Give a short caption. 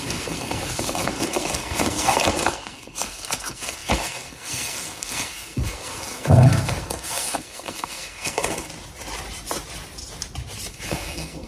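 Folded paper being handled: faint rustling and crinkling as a paper airplane's cut wings are opened out and shaped by hand. A few soft knocks against the desk.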